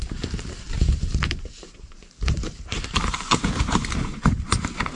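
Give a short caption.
Tent poles being fastened to the clips and hooks of a tent's inner ceiling by hand: irregular sharp clicks and knocks as the clips snap onto the poles and the poles tap together, over the rustle of tent fabric.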